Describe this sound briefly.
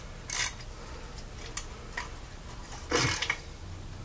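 Hand tools and metal engine parts of a Stihl SR 420 backpack blower clicking, clinking and knocking on a workbench as the engine is taken apart. The clicks come irregularly, with a few louder knocks.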